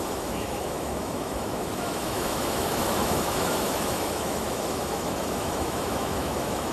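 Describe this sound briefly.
Ocean surf breaking on a sandy beach: a steady rushing wash of waves.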